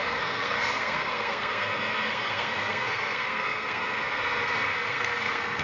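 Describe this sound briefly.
DCC sound decoder in a model Class 66 diesel locomotive playing its diesel engine sound through the model's small speaker, running steadily as the locomotive moves.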